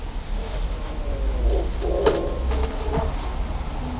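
A car tyre being forced down onto three poles, the rubber rubbing and creaking against them, with one sharp knock a little past two seconds in.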